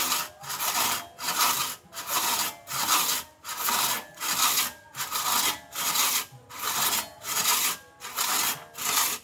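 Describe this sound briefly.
Two-man crosscut saw being pulled back and forth through a freshly felled tree trunk, each stroke a rasp of the teeth in the wood.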